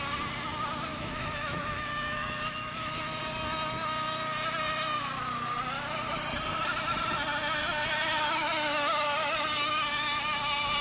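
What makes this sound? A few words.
RC boat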